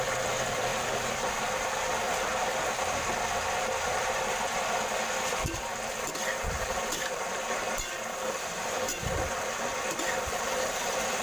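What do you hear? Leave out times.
Green papaya sautéing in a pan, a steady sizzle with a sharp click of a utensil against the pan now and then.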